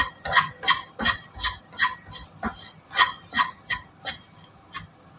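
A spatula stirring dry bread crumbs roasting in a nonstick pan, giving short scraping strokes about three a second. The strokes stop about a second before the end.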